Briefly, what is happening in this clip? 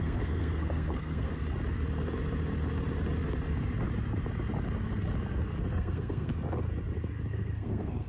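A motorcycle engine running steadily during a ride in city traffic, its pitch shifting now and then with the throttle.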